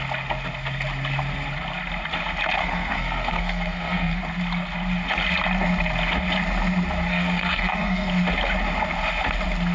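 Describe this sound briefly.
Water rushing and spraying along the hull of a Chrysler Musketeer catamaran sailing fast through three-foot waves, heard close to the hull. Sharp slaps come irregularly as the hull hits waves, over a low rumble of wind on the microphone.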